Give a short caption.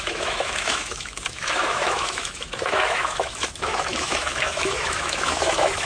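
Wet squelching and squishing of a bare hand mixing raw mutton pieces through a thick yogurt-and-spice marinade with oil in a large aluminium pot, in irregular uneven bursts.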